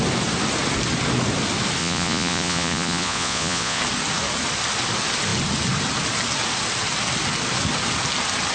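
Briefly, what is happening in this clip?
Heavy rain pouring steadily during a thunderstorm, with thunder rumbling underneath.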